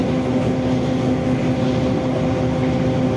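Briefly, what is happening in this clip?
Diesel multiple-unit commuter train (KRD) running at a steady speed, heard from inside the carriage: an even, unchanging drone with a constant hum over the running noise.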